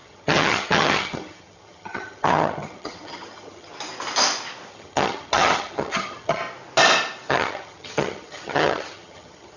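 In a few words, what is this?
knocking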